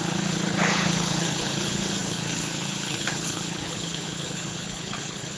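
An engine running steadily with a low hum, loudest about a second in and then slowly fading.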